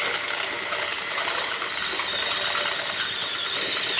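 An 18.5 mm RUKO ULTIMATECUT twist drill with FLOWSTEP tip, run in a drilling machine, cuts steadily into a steel tube without a pilot hole. The machine runs on with a steady cutting noise and a thin high whine over it.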